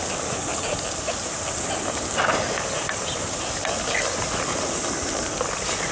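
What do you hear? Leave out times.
A horse walking on grass.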